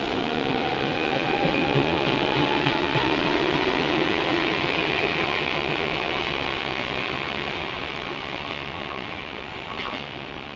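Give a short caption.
Keio 3000 series electric commuter train running past and pulling away.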